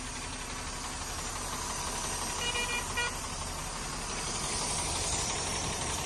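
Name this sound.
truck engine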